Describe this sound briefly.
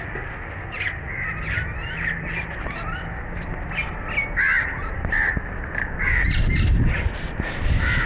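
Crows cawing again and again, short calls scattered through.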